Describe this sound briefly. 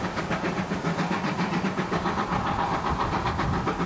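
A steam-hauled passenger train running away into the distance, its coach wheels clattering rhythmically over the rails.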